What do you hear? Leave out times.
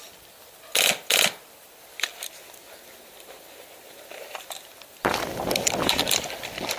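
Three short, sharp clacks.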